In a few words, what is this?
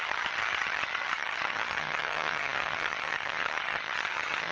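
applause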